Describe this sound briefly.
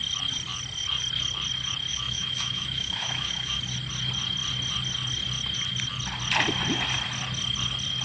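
Frogs calling over a steady high-pitched trill.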